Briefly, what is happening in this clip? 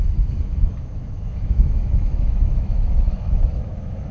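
Wind rumbling on an action-camera microphone over water noise around a kayak.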